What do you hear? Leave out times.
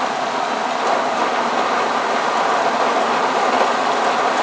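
Heavy thunderstorm rain falling steadily.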